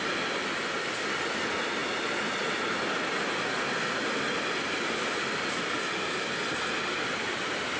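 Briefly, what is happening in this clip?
Freight train of rail tank wagons rolling past at close range: steady, loud noise of steel wheels on the rails.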